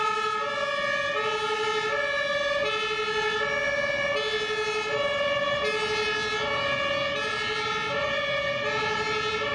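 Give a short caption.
German two-tone fire-engine horn (Martinhorn) sounding its alternating high-low pattern as fire engines drive off on a call, with engine and road noise underneath.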